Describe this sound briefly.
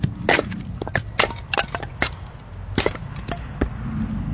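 A gloved fist punching a dry, dead tree trunk.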